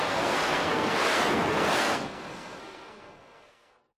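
Loud, harsh wall of digitally distorted noise from a heavily effected audio edit. It holds full level for about two seconds, then fades steadily and cuts off at the end.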